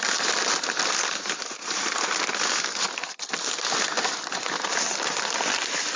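Plastic postal satchel and bubble wrap crinkling and rustling as they are handled and pulled apart: a dense run of small crackles, with a brief pause a little past halfway.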